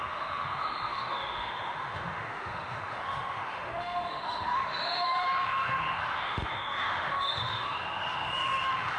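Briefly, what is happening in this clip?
Echoing din of a multi-court volleyball tournament in a large hall: many overlapping voices, short high squeaks, and balls being hit and bouncing.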